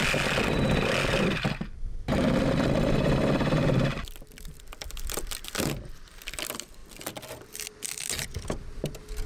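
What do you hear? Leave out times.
Power saws cutting a rotten plywood boat deck in sustained bursts, a circular saw and a jigsaw, with sharp knocks and cracks as rotten wood is pried and chiseled out of the hole.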